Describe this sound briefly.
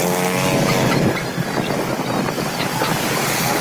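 Go-kart engines running around a track. Their pitch rises and falls over and over as the karts speed up out of corners, ease off and pass by.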